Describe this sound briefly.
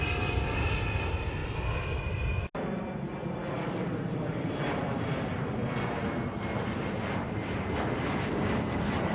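Jet airliner flying past.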